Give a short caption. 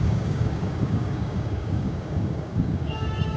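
Passenger train running with a steady low rumble.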